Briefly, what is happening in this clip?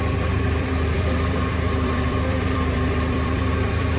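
Tractor engine running steadily, turning the PTO shaft at 540 rpm to drive a maize chopper as it chops maize. An even, unbroken drone of engine and machinery.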